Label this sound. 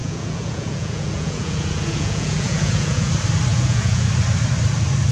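rumble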